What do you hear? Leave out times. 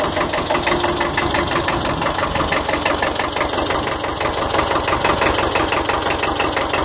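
Kubota B7000 compact tractor's diesel engine idling steadily.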